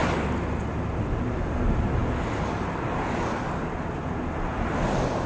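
Steady road and tyre noise from a car driving along a city street, with oncoming cars swishing past, one right at the start and another about four and a half seconds in.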